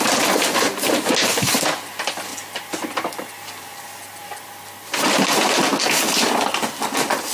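Thin plastic shopping bags crinkling and rustling as a cat pounces on and burrows into them. The rustling comes in two spells of a couple of seconds each, with a quiet pause in the middle.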